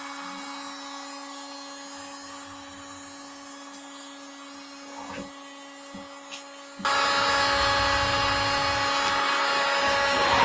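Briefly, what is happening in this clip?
Hot-air heat gun running with a steady hum as it softens an old cabinet decal.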